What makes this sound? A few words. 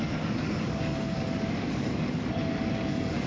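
train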